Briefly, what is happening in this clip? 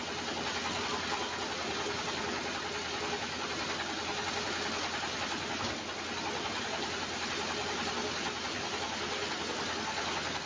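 Stationary diesel engine running steadily, driving a sawmill with no log in the cut yet.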